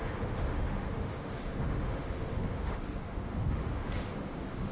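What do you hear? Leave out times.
Street traffic at a city intersection.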